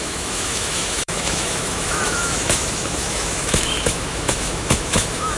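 Grass turf being slapped and pressed down by hand onto a packed-earth mound: about six sharp slaps in the second half. Under them is a steady forest background with a few short bird chirps.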